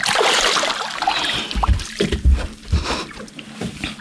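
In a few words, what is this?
boat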